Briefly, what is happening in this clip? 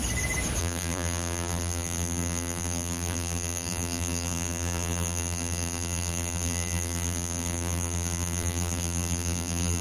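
Crickets trilling in a steady, high-pitched night chorus, with a faint low hum underneath.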